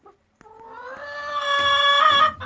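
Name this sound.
chicken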